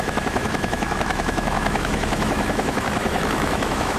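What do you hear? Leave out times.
Helicopter running steadily in flight, its rotor blades beating in a rapid, even chop.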